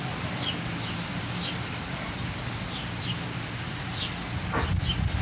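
Small birds giving short, high, downward-sliding chirps, repeated every half second to a second against a quiet background. A low rustling starts about four and a half seconds in.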